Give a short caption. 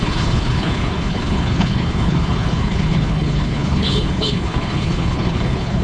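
Steady drone of road traffic.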